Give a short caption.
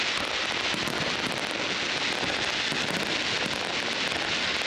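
Fireworks going off continuously as a dense, steady crackle, with no separate big bangs standing out.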